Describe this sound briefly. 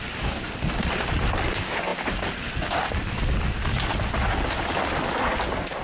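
Mountain bike riding down a dry, dusty dirt trail: steady rumble on the microphone with tyres on loose dirt, and the bike rattling with many sharp knocks over bumps.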